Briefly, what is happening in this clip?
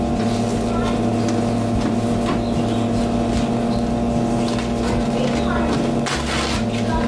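Plastic cling film crinkling and crackling in short scattered bursts of noise as it is pulled and stretched over a brewing kettle, over a steady electrical hum from the brewing system.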